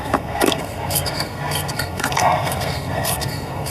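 A few short, sharp clicks from handling a Mityvac hand vacuum pump and its gauge on an engine-mount vacuum hose, the loudest a little past two seconds in, over faint low background noise.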